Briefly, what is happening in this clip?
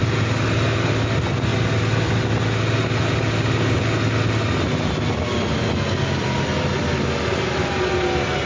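New Holland 3630 tractor's three-cylinder diesel engine running at full road speed, under an even hiss of wind and road noise.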